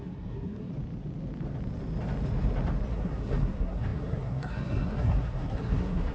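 Steady low rumble of an ambulance on the road, heard from inside the vehicle; it grows louder about one and a half seconds in.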